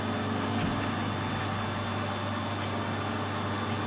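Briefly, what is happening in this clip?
Metal lathe running while a carbide tool turns 303 stainless steel.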